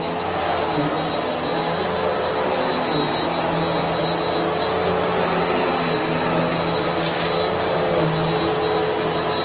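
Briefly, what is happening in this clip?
Bissell PowerForce Helix Turbo bagless upright vacuum cleaner running over carpet.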